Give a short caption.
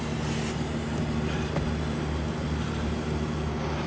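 A steady low mechanical hum.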